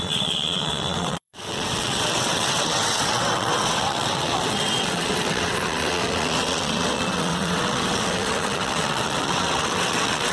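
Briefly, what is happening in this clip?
Busy road traffic of motorcycles, scooters and cars passing as a steady noise.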